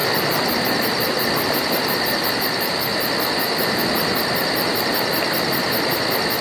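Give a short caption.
Tropical forest insects chirring steadily.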